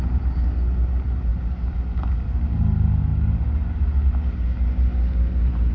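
A car engine running at low speed with a deep, steady rumble, its note swelling briefly about two and a half seconds in as the car creeps along.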